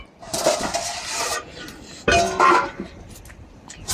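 Scraping and rubbing: a sharp knock at the start, about a second of rasping, then two louder clattering knocks a little over two seconds in and another near the end.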